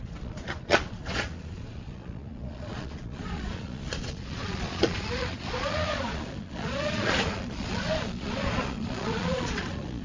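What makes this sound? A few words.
cleaning pad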